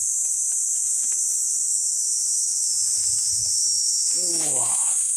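Niiniizemi cicadas (Platypleura kaempferi) singing in the garden trees: a steady high-pitched drone. A short voiced sound, falling in pitch, comes about four and a half seconds in.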